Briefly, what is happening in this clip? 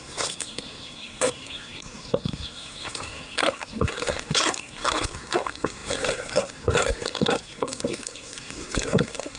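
Wooden masher pounding the cooked lamb, potatoes and chickpeas of a dizi inside its stone pot, mashing them into a paste.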